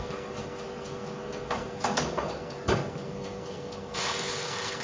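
Cake tin set onto the wire rack of a preheated Morphy Richards oven-toaster-grill and its glass door shut: metal clinks and knocks about two and three seconds in, over a steady hum from the running oven. Near the end comes a noisy burst about a second long as a control knob on the oven is turned.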